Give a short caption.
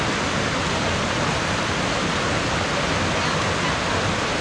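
Fast-flowing creek water rushing over rocks.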